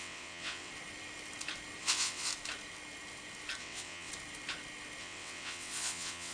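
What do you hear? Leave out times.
Home-made hot-wire foam cutter working through a styrofoam block.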